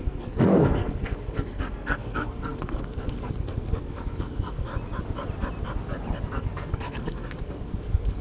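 A small dog panting in short, quick, irregular puffs. A single short, loud noise comes about a second in.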